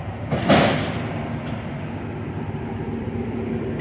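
Amtrak passenger train standing at the platform with a steady mechanical hum; about half a second in, a sudden loud hiss of released compressed air that dies away within about a second.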